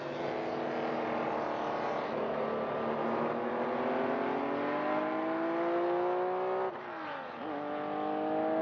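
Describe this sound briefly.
Several racing Porsche 911 flat-six engines running together as a pack of cars drives past and away on track.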